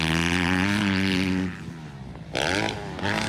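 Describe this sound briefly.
Kawasaki KX250F single-cylinder four-stroke motocross bike being ridden on a dirt track, its engine revving up and down as it goes through jumps and corners.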